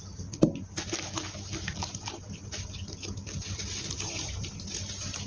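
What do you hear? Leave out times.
Hands squishing and sloshing through a watery red sand slurry in a plastic tub: a run of irregular wet squelches and splashes, close to the microphone.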